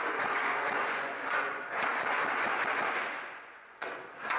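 Airsoft guns firing single shots in a hard-walled, echoing indoor space: scattered sharp cracks, a quick run of about six between two and three seconds in, then one more near the end.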